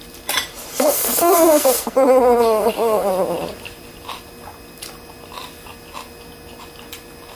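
A woman makes a wordless, closed-mouth vocal sound while chewing a mouthful of soft taco. It starts about a second in with a breathy burst, wavers, and falls in pitch over about two and a half seconds; the rest is quiet chewing.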